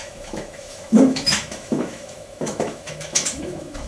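A door being handled as people move about a small room: a sharp knock about half a second in, then scattered clicks and short squeaks, over a faint steady hum.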